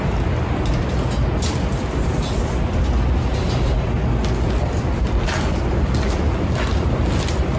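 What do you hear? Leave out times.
A small fire burning in a metal can, giving faint scattered crackles and ticks over a steady low outdoor rumble.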